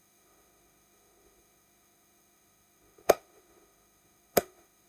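Sprue cutters snipping through plastic model-kit sprue: two sharp snaps, a little over three seconds in and again about a second later.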